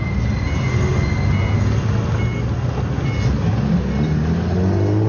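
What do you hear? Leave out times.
Modified older Japanese cars with loud exhausts driving out one after another: a steady engine rumble.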